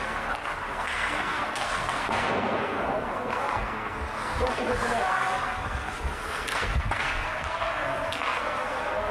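Ice hockey game heard from the stands: indistinct spectator voices over the rink's steady background noise, with a couple of sharp stick or puck knocks about six and a half seconds in.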